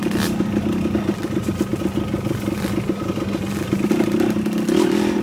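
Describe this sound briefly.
Dirt bike engine running at low, slightly varying revs while picking through a narrow overgrown trail.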